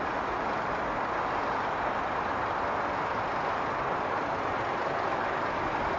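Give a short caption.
Jet airliner engines running, a steady even rush of noise that holds at one level throughout.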